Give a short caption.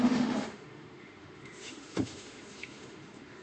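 Water poured from a pot into flower pots, splashing and dripping onto the soil, with a few sharp knocks from the window frame and grill.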